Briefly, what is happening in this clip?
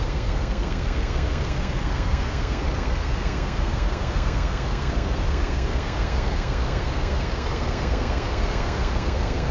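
A cluster of Rocketdyne F-1 rocket engines at full thrust in a static test firing: a loud, steady roar of rushing noise, heaviest in the deep bass, holding level without change in pitch.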